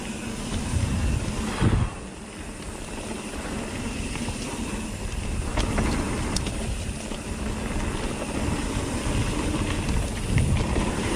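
Mountain bike riding a dirt trail: a steady rush of wind and tyre noise over a low rumble. The bike rattles over the ground, with a few sharp clicks.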